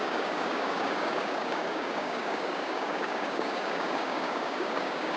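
River water flowing steadily over rocks, an even rushing wash with one faint click about two-thirds of the way through.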